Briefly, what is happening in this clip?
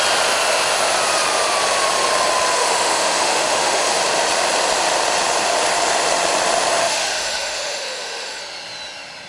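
Home-built twin-spool turboshaft gas turbine, built around a turbocharger, running loud with a high whine and rushing hiss while it turns a propeller.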